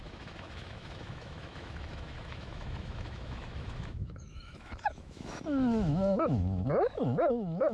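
Wind noise for the first few seconds, then a large Jindo-mix dog 'talking': a string of howl-like yowls that swoop up and down in pitch, starting about five seconds in.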